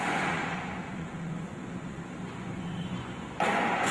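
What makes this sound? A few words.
thud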